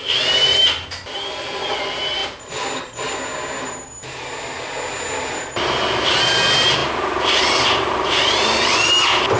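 Cordless drill/driver running in several short bursts, each a whine that rises and then holds, driving screws to mount full-extension drawer slides. A loud knock comes near the end.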